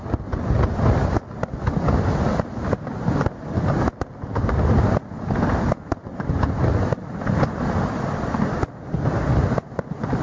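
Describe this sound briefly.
Aerial firework shells bursting in rapid succession, heard as a dense, continuous low rumbling barrage, with the sound dropping out briefly many times.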